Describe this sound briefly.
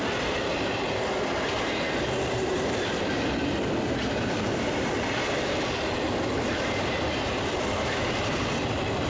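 Double-stack intermodal train of loaded container well cars rolling past at steady speed, wheels clattering on the rails with a faint high squeal from the wheels.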